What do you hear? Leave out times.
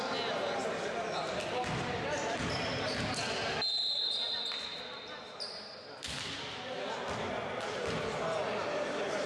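Basketball bouncing on a wooden gym floor amid players' shouts and talk, echoing in a large hall.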